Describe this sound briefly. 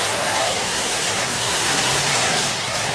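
Engines of several demolition derby cars running and revving together in a dense, steady din.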